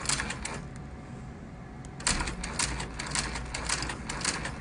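Singer 153W103 walking-foot cylinder-arm sewing machine stitching through stacked layers of veg-tan leather: a rapid clatter of needle and walking-foot strokes over a steady motor hum. The stitching eases off about a second in and picks up again, louder, a little after two seconds in.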